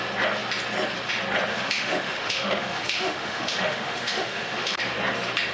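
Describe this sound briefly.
Metal shaper running while facing a cast-aluminium workpiece: a steady motor hum.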